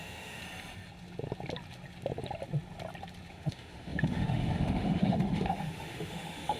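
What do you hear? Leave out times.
Scuba diver's regulator breathing heard underwater.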